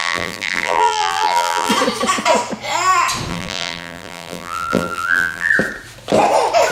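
Laughing and giggling, with a few sharp knocks from a baby bouncing in a bouncer seat. About five seconds in there is a brief high held note that steps upward.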